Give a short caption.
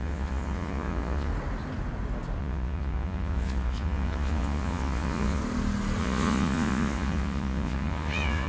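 Stray cats meowing.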